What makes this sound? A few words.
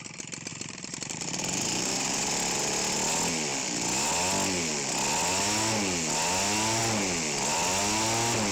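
model airplane engine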